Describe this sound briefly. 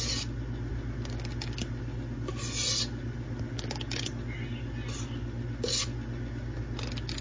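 Small squeeze-release ice cream scoop scraping thick cheesecake filling out of a mixing bowl and releasing it into cups.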